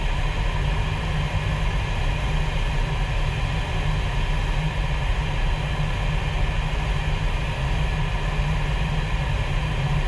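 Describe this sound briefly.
Fighter jet cockpit noise in flight: engine and rushing air, loud and steady, with a deep rumble under a hiss.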